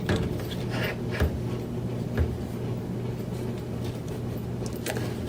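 A handful of faint clicks and taps from small plastic model-kit parts being handled as a wheel is fitted onto its axle, over a low steady hum.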